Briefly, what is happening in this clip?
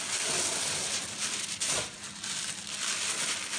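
Knocks and clicks as a paper roll on its metal shaft is fitted into a Geami WrapPak M dispenser.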